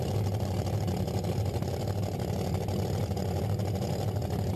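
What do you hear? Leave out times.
Drag race cars' big engines rumbling loudly at the starting line.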